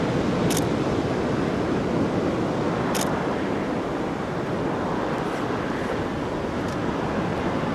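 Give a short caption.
Steady wash of ocean surf and wind blowing on the microphone, with five sharp high clicks scattered through.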